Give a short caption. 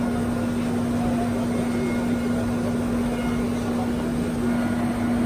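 5-axis CNC milling machine cutting a metal part under flood coolant: a steady, even tone from the spinning cutter over a constant noisy wash of coolant spray.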